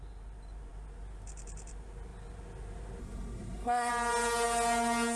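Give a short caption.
M62 diesel locomotive running light, its two-stroke V12 diesel growing louder as it approaches.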